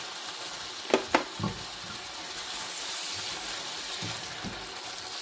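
Ground beef sizzling steadily in hot oil, with three sharp clicks and a knock about a second in and a spoon stirring through the meat near the end.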